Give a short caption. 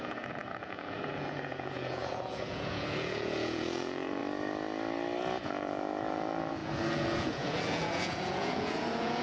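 Several 1000 cc superbike engines racing past, revving up through the gears in stepped climbs and dropping in pitch as they slow for corners, with engines overlapping.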